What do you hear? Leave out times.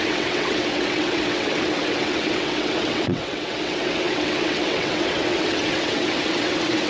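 Water running and splashing steadily in a bait shop's live-shrimp tank, with a pump's steady hum under it.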